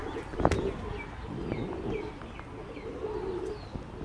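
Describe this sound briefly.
A flock of domestic pigeons cooing in repeated low calls.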